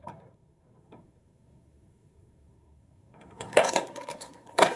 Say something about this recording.
heavy chain 211112-152243
For the 2021 version of Christmas Carol I recorded myself dragging and dropping and rattling a number of heavy chains. During the Marley Scrooge scene I would clip out segments from these recordings for the chain sounds.
carol, dropping